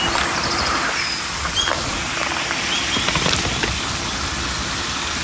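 Outdoor ambience: a steady hiss with a few short, faint chirps and two sharp clicks, one about two seconds in and one past the middle.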